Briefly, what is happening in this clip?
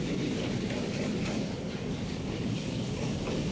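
Loud, steady rumble of road traffic on the microphone while walking.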